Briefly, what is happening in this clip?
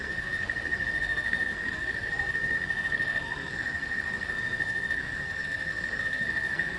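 Rainforest ambience: a steady high insect drone with a few low bird notes.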